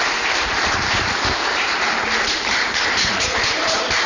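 A congregation applauding, many hands clapping at once in a steady, dense patter.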